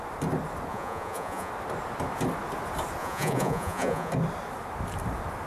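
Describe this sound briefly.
A replacement tailgate handle knocking and clicking against the tailgate's sheet metal as it is wiggled into its opening on a 1995 Dodge Ram pickup. Scattered single knocks.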